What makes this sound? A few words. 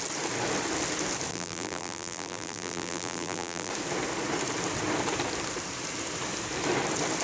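rain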